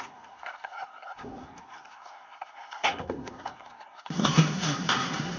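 Light clicks and rattles as the sheet-metal top panel and fan grille of an air-conditioner condenser are lifted off, then a louder rustling scrape from about four seconds in.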